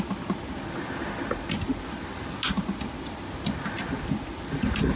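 A few faint, scattered small clicks of a flat ribbon cable and its plastic connector being handled and fitted on the pickup board of a boombox's CD player, over near silence.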